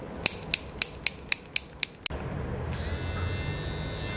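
A nail clipper snips eight times in quick, even succession, about four a second. Then an electric nail grinder starts and runs steadily with a high whine.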